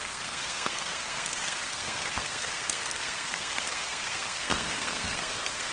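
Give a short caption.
Steady rain falling, a constant hiss, with now and then a single louder drop tapping close by.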